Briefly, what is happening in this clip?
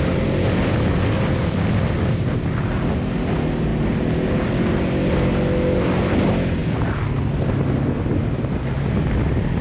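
Polaris Sportsman 570 ATV's single-cylinder engine running under load over a rough field track, with a rush of wind and tyre noise.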